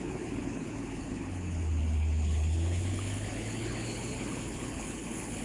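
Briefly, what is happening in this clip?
Heavy cargo truck's diesel engine running under load as the truck pulls away, its sound slowly fading.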